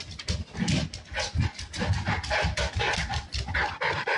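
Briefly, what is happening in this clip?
Miniature schnauzer panting rapidly and excitedly up close.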